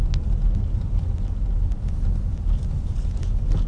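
Steady low rumble of a car's engine and tyres heard from inside the cabin while driving, with one brief high tick about a third of a second in.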